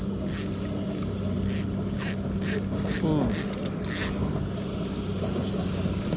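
Spinning reel being cranked to wind in a hooked sea bass, its gearing ticking about twice a second; the winding stops about three and a half seconds in. A steady low hum runs underneath.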